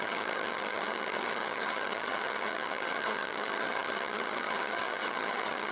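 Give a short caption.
Steady background noise: an even hiss with a faint low hum that does not change.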